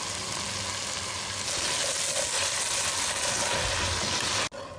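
Ground meat and vegetables sizzling in an enameled pot as enchilada sauce is poured in and stirred with a spoon. The hiss gets louder about two seconds in and cuts off suddenly near the end.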